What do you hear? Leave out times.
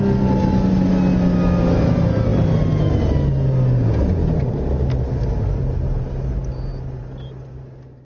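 Suzuki Grand Vitara cross-country rally car's engine heard from inside the cabin, loud and rising and falling in pitch as the car accelerates and lifts off between corners, over road noise.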